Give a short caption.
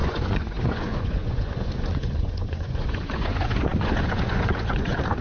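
Wind rushing over an action camera's microphone while a mountain bike rides a rough trail, with tyre noise and frequent knocks and clatter from the bike over the ground.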